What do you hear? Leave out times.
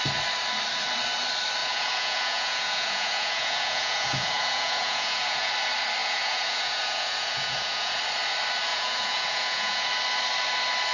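Handheld hair dryer running steadily, a whine over the rush of air, drying a coat of paint on a craft piece.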